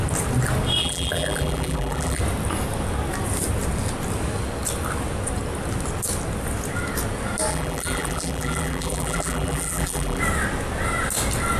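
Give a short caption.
Close-up eating sounds: chewing, sharp wet lip smacks and clicks as meat is gnawed off a chicken leg bone and curry-coated fingers are licked.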